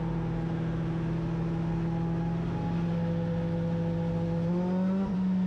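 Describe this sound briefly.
2022 Suzuki Hayabusa's 1340 cc inline-four with a small aftermarket eBay exhaust, running on a dyno.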